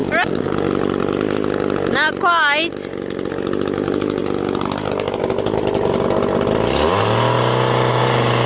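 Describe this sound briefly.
Two-stroke chainsaw running while cutting through the base of a Christmas tree trunk.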